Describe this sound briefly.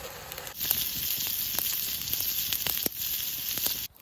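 Several short stretches of camp sounds that change abruptly: spruce boughs being handled and snapped.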